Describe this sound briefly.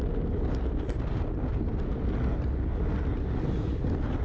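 Wind buffeting and road rumble picked up by a GoPro action camera's microphone on a moving road bike, a loud steady roar with scattered small knocks from road vibration.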